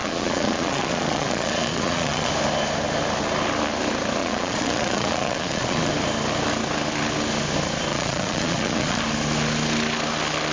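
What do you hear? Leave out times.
MBB Bo 105 helicopter running on its skids just after touchdown, with its rotors turning and its twin Allison 250 turboshaft engines running steadily.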